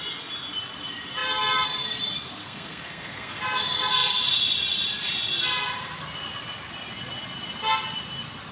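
Vehicle horns honking in street traffic: about five short toots, the longest near the middle and another near the end, over a steady hum of road noise.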